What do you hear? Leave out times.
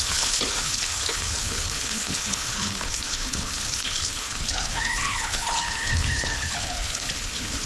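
Food sizzling in a frying pan over a wood fire, with a metal spoon scraping and clicking against the pan as it is stirred at irregular intervals.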